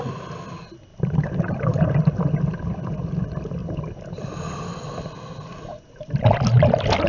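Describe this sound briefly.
A scuba diver breathing through a regulator underwater, about five slow breath cycles. Each breath is a rush of air through the regulator and a gurgling burst of exhaled bubbles.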